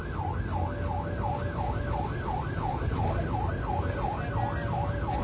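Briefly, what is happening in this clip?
Emergency-vehicle siren in a fast yelp.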